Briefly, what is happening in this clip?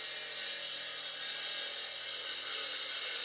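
Homemade solar-powered sawmill sawing lengthwise through a log: a continuous cutting rasp over a motor hum. The hum's pitch shifts several times, because the mill runs directly off solar panels with no battery and slows whenever a cloud passes.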